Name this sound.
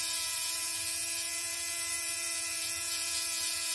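rotary tool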